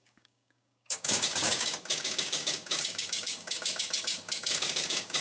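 Rapid clacking of the relays, stepper units and score reels in a 1976 Gottlieb Target Alpha electromechanical pinball machine running its game-start reset sequence. It starts suddenly about half a second in, after a quiet moment, and carries on as a dense run of many clicks a second.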